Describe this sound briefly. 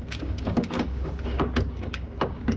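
Irregular metallic clicks and knocks of a wrench and bolts against the stamped-steel mounting plate of an aftermarket floor shifter as its bolts are worked and snugged down, over a steady low hum.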